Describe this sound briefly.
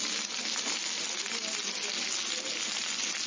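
Chopped okra sizzling as it fries in hot oil in a kadhai: a steady hiss.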